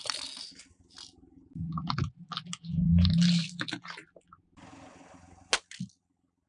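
Car tyre rolling over and crushing plastic toys and drink cans: scattered cracks and crackles, with a longer, louder crunch about two and a half seconds in and a sharp crack near the end.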